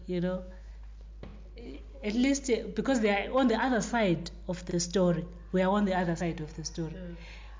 Amakhosi Cultural Centre, Old Falls Rd, Bulawayo, Zimbabwe - this side and that side…
… Thembi continues pinpointing how she wants to re-stage and bring to life the inter-cultural clashes and fusions which the production portraits….
Thembi Ngwabi was trained as an actress at Amakhosi and also become a well-known bass guitarist during her career; now she’s training young people as the leader of the Amakhosi Performing Arts Academy APAA.
The complete interview with Thembi Ngwabi is archived at: